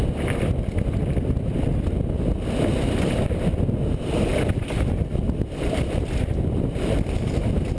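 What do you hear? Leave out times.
Heavy wind buffeting on a helmet-mounted camera's microphone, mixed with the rumble and rattle of a downhill mountain bike running fast over a dirt and rocky trail.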